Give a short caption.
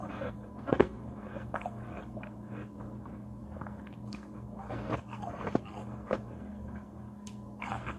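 Close-up biting and crunching into a white, frosty block of ice, with sharp crackling crunches throughout.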